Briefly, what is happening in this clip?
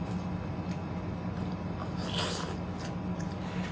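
Biting and chewing juicy fruit chunks.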